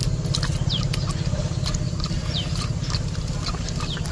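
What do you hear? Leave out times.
Baby monkey sucking milk from a baby bottle, with faint wet sucking clicks, over a steady low hum.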